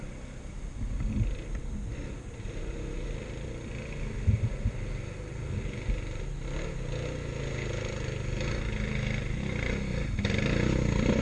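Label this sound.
motorcycle engine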